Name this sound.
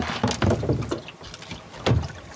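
fishing boat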